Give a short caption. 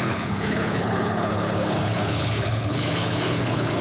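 Engines of lifted mud-bog trucks running and revving, the pitch dropping and climbing again a couple of times.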